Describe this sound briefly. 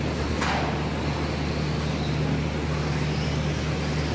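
Steady hum and running noise in an indoor RC raceway hall, with radio-controlled racing trucks running on the dirt track.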